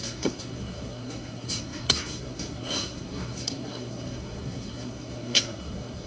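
A metal fork clinking and scraping against a plate while someone eats. There are a few sharp clinks, the loudest near the end, over a steady low hum.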